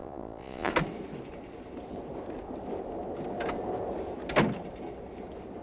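Steady running noise of a train carriage, with a sharp clack about half a second in and another a few seconds later as a compartment's sliding door is opened and shut.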